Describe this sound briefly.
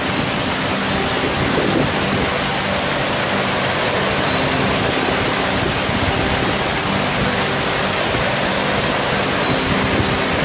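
Waterfall pouring down a rock face into a rock pool: a steady, even rush of falling and splashing water.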